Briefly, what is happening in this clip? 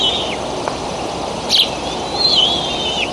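Birds chirping and calling, many short sharp notes and quick warbles one after another, over a steady outdoor background hiss.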